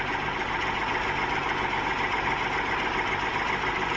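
Small DC gear motor of a homemade toy tractor whirring steadily as it drives along pulling a loaded trailer.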